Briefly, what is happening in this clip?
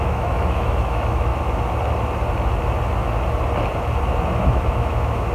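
Garden hose spray nozzle showering water onto freshly seeded soil: a steady hiss, like a soft rain, with a low rumble underneath.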